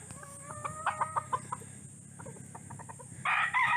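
Chickens clucking, with a rooster's crow ending at the start and another rooster starting a loud crow near the end.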